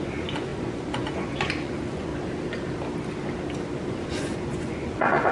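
People eating pho: light clicks of chopsticks and spoons against ceramic bowls, then a loud slurp of noodles about five seconds in.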